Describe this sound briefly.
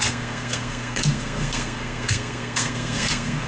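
Panini Elite basketball trading cards being thumbed through a stack one at a time, each card flicking off the pile with a light click.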